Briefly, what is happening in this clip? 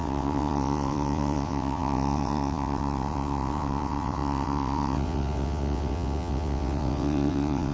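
Kubota 21 hp mini tractor's diesel engine running steadily under load while it drives a rotavator puddling a flooded paddy field.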